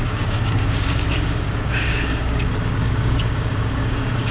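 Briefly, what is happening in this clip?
Wet scraping and rubbing as hands and a knife work through a freshly caught tuna's gills, with small scattered ticks over a steady low drone.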